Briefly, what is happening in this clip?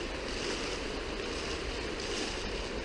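Steady rush of a flowing river.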